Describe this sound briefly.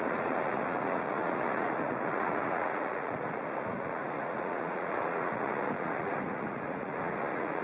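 Rough sea surf breaking and washing up a sandy beach in a continuous rushing roar that swells and eases, with wind buffeting the microphone.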